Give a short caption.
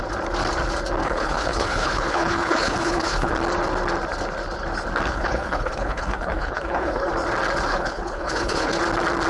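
Mitsubishi Lancer Evolution VII Group A rally car's turbocharged four-cylinder engine, heard from inside the cabin, revving hard and easing off repeatedly as the driver changes gear and lifts for corners. Tyre and gravel noise runs underneath it.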